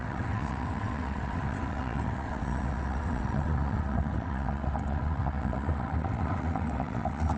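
Steady road and wind noise of a car driving at freeway speed: a loud low rumble with a hiss over it, cutting off suddenly shortly before the end.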